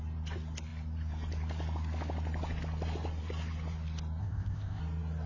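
A boat motor hums steadily. Over it come splashing and clicking from about half a second to three and a half seconds in, as a hooked catfish thrashes at the surface.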